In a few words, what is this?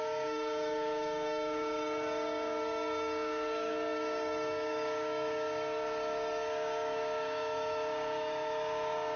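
locomotive horn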